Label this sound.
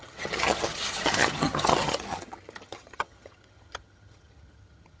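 rustling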